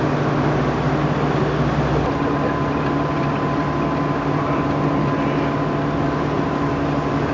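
Boat engine running at a steady drone, with a low hum and the rush of water. About one and a half seconds in, the low hum shifts and a faint, thin, steady tone joins it.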